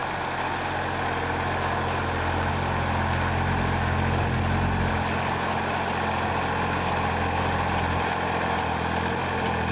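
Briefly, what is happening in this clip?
Carraro 3800 HST compact tractor's engine running steadily under load as it pulls a subsoiler through the soil.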